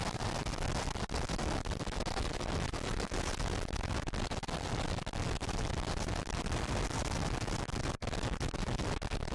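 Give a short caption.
Loud, distorted wind noise buffeting the microphone of a camera on a moving motorcycle.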